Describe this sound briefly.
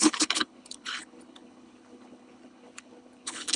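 A hand tool shaving and rasping the walnut of a Krag rifle stock, in runs of rapid strokes separated by pauses. A faint steady hum sits underneath.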